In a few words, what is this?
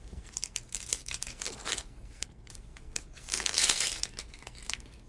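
card pack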